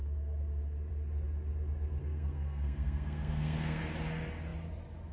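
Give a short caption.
Car engine rumbling steadily while driving.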